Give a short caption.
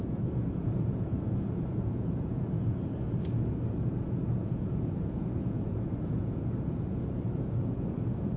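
Steady in-flight cabin noise of an Airbus A330-300, heard from a seat beside the wing: a loud, even, low rush of engine and airflow.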